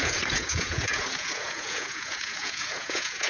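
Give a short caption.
Bicycle rolling over a rough dirt track, its tyres crackling over grit, twigs and dry leaves, with a steady run of small clicks and rattles.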